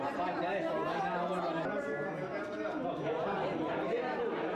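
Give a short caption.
Crowd chatter: many people talking at once in overlapping conversations.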